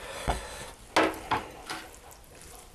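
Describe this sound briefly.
Close-up chewing and biting of a person eating rice and pork by hand: wet mouth noises and smacking, with the fingers working rice on a metal plate.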